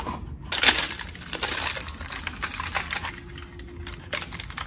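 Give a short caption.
Aluminium foil crinkling and rustling as it is wrapped and pressed around a small block by hand, in short irregular bursts.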